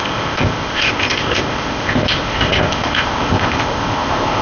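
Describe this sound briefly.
Irregular light clicks and knocks, a few of them sharper metallic clinks, from an air rifle and its steel parts being handled in a bench vise.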